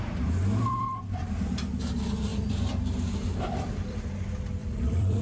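Truck engine running loudly, revved up briefly twice: about half a second in and again near the end.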